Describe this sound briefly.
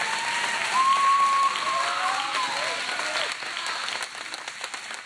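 A small audience applauding with whoops and cheers.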